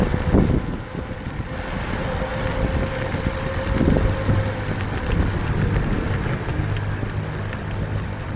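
Wind noise on the microphone and low road rumble from a Xiaomi Mijia electric kick scooter rolling along pavement. A faint steady whine runs through the first half.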